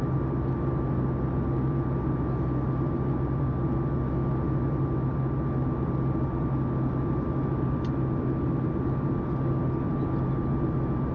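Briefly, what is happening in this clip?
Steady cabin drone of a Boeing 737 MAX 8 climbing, heard from inside the cabin beside the wing: its CFM LEAP-1B engines running as a loud low hum with a thin steady high tone over it.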